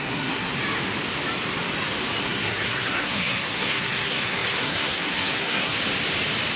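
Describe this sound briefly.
Floodwater rushing steadily across a road, an even wash of noise.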